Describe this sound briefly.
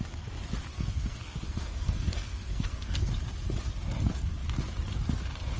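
A wheelbarrow loaded with rolls of sod being pushed along on foot: irregular crunching and clattering of the wheel, frame and footsteps over gravel.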